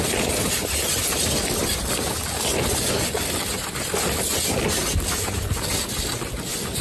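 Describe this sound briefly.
Guinea pigs chewing and nibbling fresh-cut grass, with soft crackling crunches and rustling of the grass and straw.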